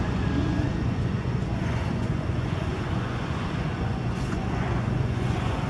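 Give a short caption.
Steady outdoor background rumble, like distant road traffic.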